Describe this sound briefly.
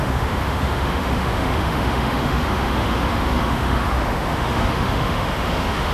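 Steady outdoor background noise with a low rumble, the kind wind on the microphone or distant traffic makes, and no distinct events.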